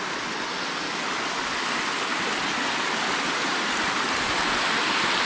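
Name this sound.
stream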